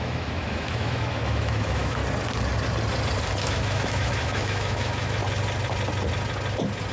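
Car engine idling steadily, with scattered small ticks and a sharp click near the end as the car's door latch is opened.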